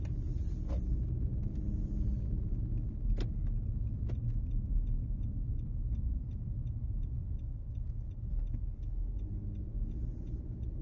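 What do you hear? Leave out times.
Car interior driving noise: a steady low engine and road rumble heard from inside the cabin, with a few single faint clicks.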